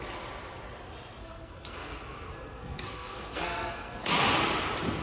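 Badminton rally in a large, echoing hall: rackets striking the shuttlecock as sharp cracks every second or so. About four seconds in comes a much louder hit or thud that rings on in the hall.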